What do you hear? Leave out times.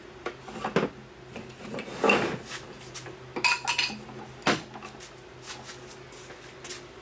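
Thin wooden beehive frame end bars clicking and clattering as they are picked from a loose pile and slotted one by one into a wooden frame jig: irregular sharp wooden knocks over a faint steady hum.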